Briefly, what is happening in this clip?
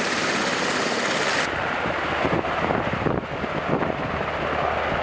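UH-60 Black Hawk helicopters' twin turbine engines and rotors running as they fly in and sit with rotors turning, a steady rushing noise whose character changes abruptly several times between shots.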